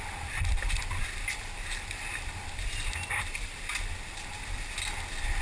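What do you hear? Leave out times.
Wind rumble on a helmet-mounted camera's microphone and the rattle of riding over a bumpy dirt forest trail, with occasional sharp knocks from bumps.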